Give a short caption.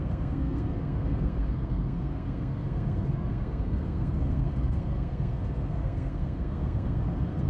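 Car driving at steady highway speed, heard from inside the cabin: a constant low rumble of tyre and engine noise.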